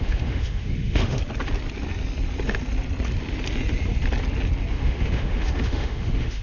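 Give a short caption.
Mountain bike rolling fast down a packed-dirt trail: a steady low rumble of tyre and wind noise with scattered sharp clicks and rattles from the bike over bumps.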